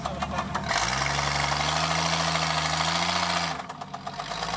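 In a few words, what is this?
car engine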